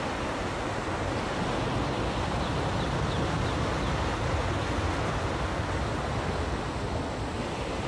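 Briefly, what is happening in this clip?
Ocean surf washing onto a beach.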